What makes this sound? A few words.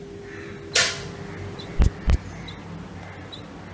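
clicks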